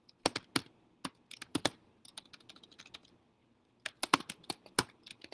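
Typing on a computer keyboard: uneven runs of keystroke clicks, a short pause a little past the middle, then a quicker run of keys.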